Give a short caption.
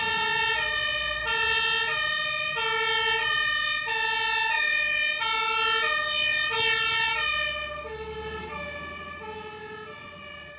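Low engine rumble.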